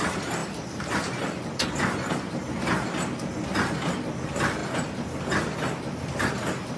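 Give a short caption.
Paper cup making machine running, its forming turret and feed mechanism clacking in a steady, even rhythm.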